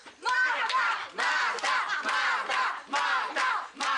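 A group of adults and children shouting and cheering together at the top of their voices, bursting in about half a second in, with hand claps throughout.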